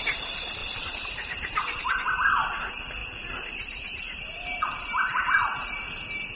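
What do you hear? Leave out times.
Nature ambience recording.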